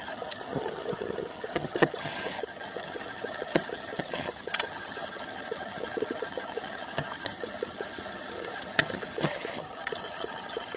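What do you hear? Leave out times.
Underwater ambience on a coral reef, heard through a compact camera's waterproof housing.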